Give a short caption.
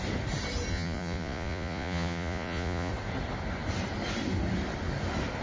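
Loaded-style coal gondola cars of a freight train rolling steadily past at close range, steel wheels rumbling and clacking over the rails and crossing.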